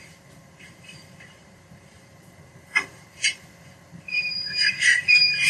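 Two sharp clicks, then a high, steady whistle-like tone that sounds in two stretches over rustling noise near the end.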